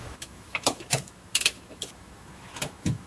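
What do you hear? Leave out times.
Mesh insect screens being fitted over a camper van's windows.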